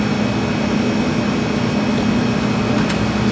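Steady low mechanical hum of kitchen equipment, with two faint light clicks, one at the start and one a little over two and a half seconds in.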